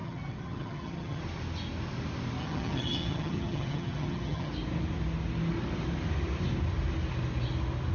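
Honda XRM 125's single-cylinder four-stroke engine idling steadily, getting a little louder about two and a half seconds in.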